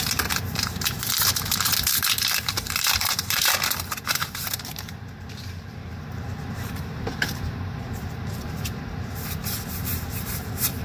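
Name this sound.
booster pack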